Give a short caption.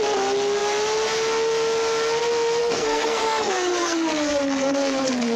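Drag-race Toyota Celica doing a burnout, its engine held at high revs while the rear tyres spin on the track.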